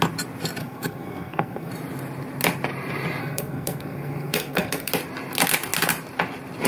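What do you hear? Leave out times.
Shell of a Balmain bug (slipper lobster) cracking and crunching as a cleaver splits it and fingers work the halves apart on a wooden board.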